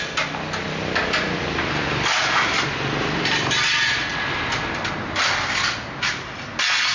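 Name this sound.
shipping crate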